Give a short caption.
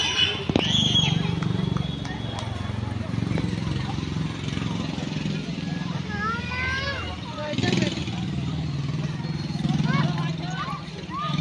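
Outdoor background of people's voices talking over traffic noise.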